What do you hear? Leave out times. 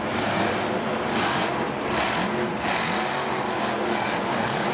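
Monster truck's supercharged V8 engine running hard and revving up and down.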